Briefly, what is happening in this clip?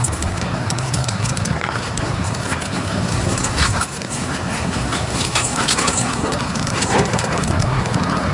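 A saluki and a German shepherd galloping on grass: irregular thuds and patter of their paws.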